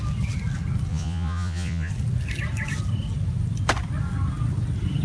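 Outdoor ambience: a steady low rumble with scattered faint clicks and short chirps, and one sharp click about three and a half seconds in.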